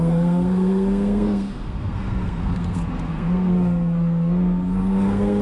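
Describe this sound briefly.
Kia Stinger GT's twin-turbo V6 engine and exhaust, heard from inside the cabin, pulling hard under acceleration.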